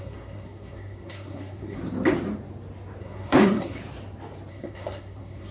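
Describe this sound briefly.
Chess pieces knocked down on a wooden board and chess clock buttons pressed during a rapid game: a few sharp knocks.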